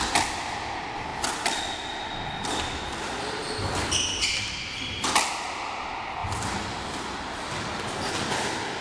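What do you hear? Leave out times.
Squash ball being struck and smacking off the court walls in a few sharp cracks, with players' shoes giving short high squeaks on the wooden court floor.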